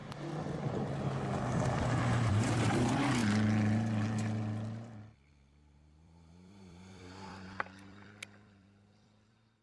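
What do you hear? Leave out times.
Rally car passing at speed on a gravel stage.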